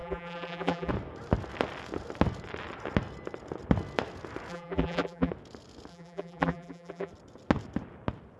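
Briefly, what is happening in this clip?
Aerial fireworks bursting in an irregular string of bangs.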